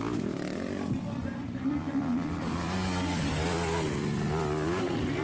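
Motocross dirt bike engines revving, the pitch rising and falling again and again as the riders open and close the throttle.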